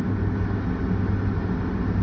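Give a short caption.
Heavy diesel engine running steadily at a constant speed: a deep drone with a regular low throb.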